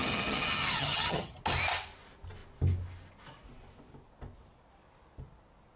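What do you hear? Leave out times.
Cordless 20-volt drill boring small pilot holes with a 1/16-inch bit into a wooden canoe thwart.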